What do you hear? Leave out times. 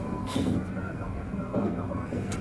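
Kintetsu 50000-series Shimakaze express train running at speed, heard from inside its front car: a steady rumble and hum of motors and wheels on the track, with a few sharp clicks from the rails.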